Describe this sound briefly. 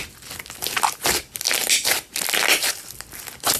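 Glossy slime being squeezed, kneaded and stretched by hand, giving irregular sticky clicks and crackling pops in uneven clusters.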